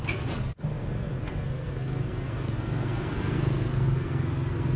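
Moped and motorbike traffic running along a bridge roadway: a steady engine drone that cuts out for an instant just under a second in, then swells a little around the middle.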